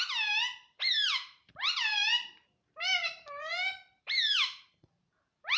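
Indian ringneck parakeet giving a run of about seven loud calls, each under a second long and rising then falling in pitch, with short gaps between them.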